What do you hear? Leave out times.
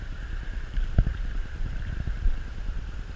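Floodwater flowing and sloshing close to a GoPro carried low over the water's surface.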